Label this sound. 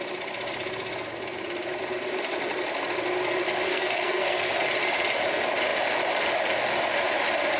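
electric motor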